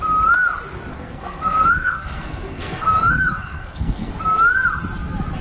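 A bird calling, repeating one short note that rises and then drops, five times at an even pace of about one every second and a half.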